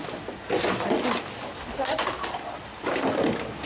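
Waste-sorting line ambience: plastic bottles and wrappers clicking and rustling as they are picked from the conveyor, with sharp clicks about two seconds in and at the end. Indistinct low wavering vocal sounds come in between.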